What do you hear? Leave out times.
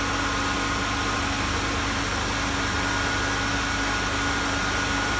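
Hyundai V6 engine idling steadily with the air conditioning switched on at max cool, a constant low rumble with a steady hum over it.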